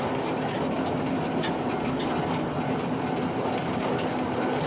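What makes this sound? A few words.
steam train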